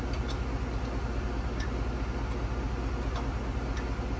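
A diesel engine idling steadily, the Foden crane lorry's engine that holds the tank engine on its chains, with a few separate light metallic clicks from work on the engine mounting bolts.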